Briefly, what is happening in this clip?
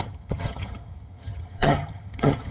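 A series of knocks and thumps as boxed car parts are set down and shifted around in a car's boot.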